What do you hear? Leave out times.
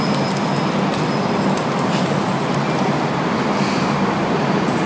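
Street background noise: a steady low hum of traffic, with a few faint clicks.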